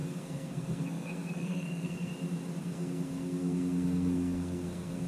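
A steady low motor hum made of several pitched tones, growing a little louder about three and a half seconds in and easing off near the end.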